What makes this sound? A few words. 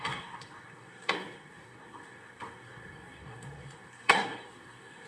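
spoon and pan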